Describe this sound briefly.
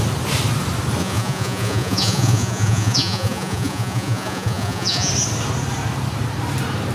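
A bird calling over and over.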